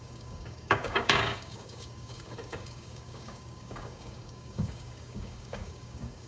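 Tomato meat sauce simmering gently in a Dutch oven, with a few soft, separate bubble pops over a low steady hum. There is a short handling noise about half a second in.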